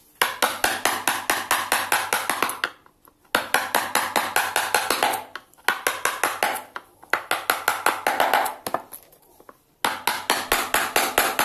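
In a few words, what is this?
wood chisel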